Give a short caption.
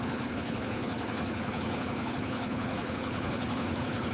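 A boat's engine running steadily, heard from on board: an even, unbroken drone with a strong low hum.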